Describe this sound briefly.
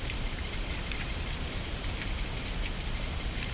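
Mule walking on a dirt trail: faint, soft, irregular pats and ticks of hooves and tack over a low steady rumble.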